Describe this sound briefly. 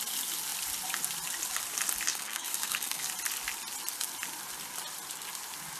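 Seeds popping in hot oil in a wok with sparse sharp crackles.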